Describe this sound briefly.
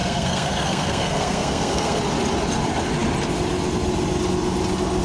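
Kubota DC-93G rice combine harvester running while harvesting, its diesel engine and threshing drives making a loud, steady mechanical drone.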